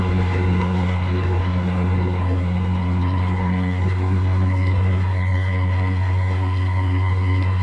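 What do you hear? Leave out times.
A narrowboat's diesel engine is run hard and steady while the boat is stuck on the canal bottom.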